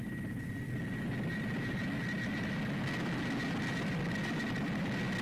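Coaxial-rotor Kamov naval helicopter hovering, its turbine engines giving a steady high whine over a heavy rumble of engine and rotor noise, which grows louder about half a second in.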